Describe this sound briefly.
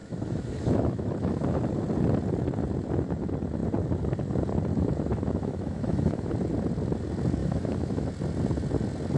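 Steady engine and road noise of a moving vehicle, with wind rumbling on the microphone.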